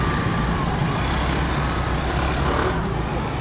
Qingshui St., Tamsui Dist., New Taipei City - Walking through the traditional market
Walking through the traditional market, The traffic sounds
Binaural recordings
Sony PCM D50 + Soundman OKM II
Tamsui District, New Taipei City, Taiwan, April 2012